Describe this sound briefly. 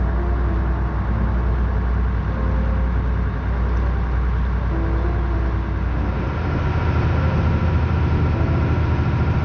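A boat's engine runs steadily underway, with water rushing past the hull.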